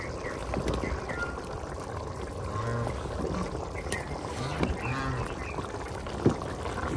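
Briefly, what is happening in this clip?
Domestic fowl calling.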